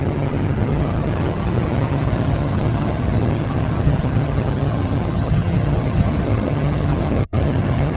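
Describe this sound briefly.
Steady rush of flowing water.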